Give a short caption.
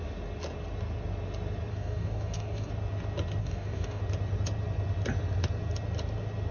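Thin metal pick chipping and prying small shards of laser-loosened back glass off an iPhone 11 frame: irregular sharp clicks and ticks of glass breaking and scraping.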